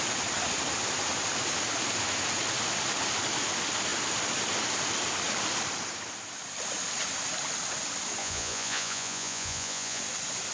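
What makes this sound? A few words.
waterfall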